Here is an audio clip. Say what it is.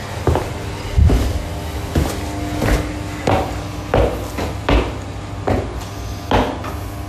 Sound effects > Natural elements and explosions
Walking on stone 2
stone, floor, walk